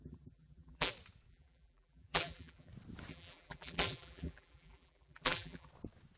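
Four loud, sharp crunching knocks about a second and a half apart, in the rhythm of strides: someone walking on hunting skis through crusted snow, with the handheld camera jolting at each step.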